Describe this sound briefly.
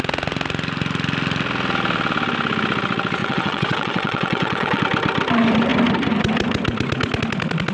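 Small single-cylinder Chinese diesel engine running steadily, driving an irrigation water pump, with a fast, even knocking beat and water splashing from the pump outlet.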